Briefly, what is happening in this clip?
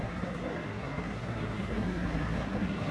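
Indistinct voices talking over roadside traffic noise.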